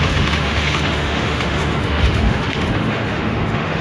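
Steady rolling noise of a recumbent trike in motion: tyres running over a leaf-covered path, mixed with wind across the microphone, with a couple of faint ticks.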